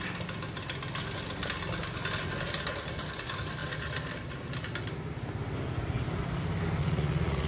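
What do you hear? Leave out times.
Hand-cranked homemade pedal-drive rig running: a toothed belt over a large spoked wheel and a small pulley turning a right-angle gear head and a propeller spinning in the air, with a fast mechanical rattle and whir that gets steadily louder.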